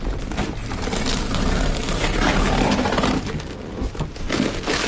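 Parcel wrapping being slit open with a knife: packing tape and paper crinkling and tearing in irregular bursts as the package is cut and handled.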